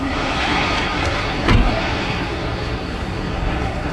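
A pickup truck door slammed shut once, a single heavy thud about two seconds in, over steady background noise.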